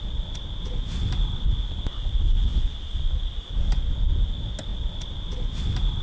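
Crickets singing at night in one steady, unbroken high trill, over a low uneven rumble.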